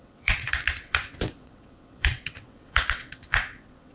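Computer keyboard keys being tapped: about ten short, sharp clicks in irregular clusters, with gaps of near-silence between them.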